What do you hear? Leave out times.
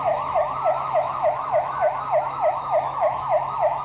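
Two emergency vehicle sirens sounding together without a break. One is a rapid warbling yelp.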